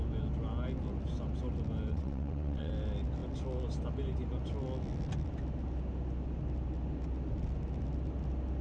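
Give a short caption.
Steady low road and engine rumble heard inside a 4x4 car driving on winter tyres over packed snow and ice.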